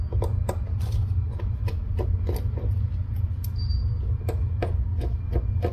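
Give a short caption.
Scattered small clicks and ticks of a Phillips 1.5 precision screwdriver backing tiny screws out of a Xiaomi Poco X3 Pro's midframe, and of the screws being set down, over a steady low hum.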